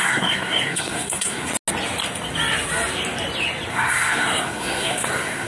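Two harsh, caw-like bird calls, about half a second and four seconds in, over a few soft clicks and smacks of eating rice and curry by hand.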